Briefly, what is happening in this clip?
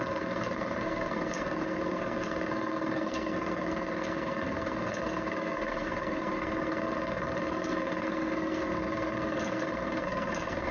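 Super 8 film projector running.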